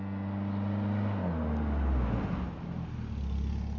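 A car driving up and passing close, its engine note dropping in pitch about one and a half seconds in, with tyre noise swelling and then fading.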